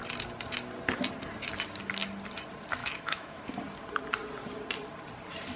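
Precision screwdriver turning small screws out of a plastic toy gearbox housing: a run of faint, irregular clicks and creaks, a few a second.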